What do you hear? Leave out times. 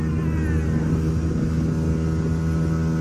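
Outboard motor of a small boat running steadily at cruising speed, a constant even engine tone with no change in pitch.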